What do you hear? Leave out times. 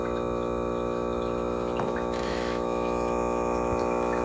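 Aquarium filter motor humming steadily, a cluster of constant tones, with faint water trickling and small ticks.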